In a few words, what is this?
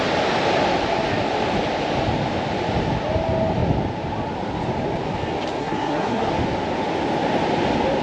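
ocean surf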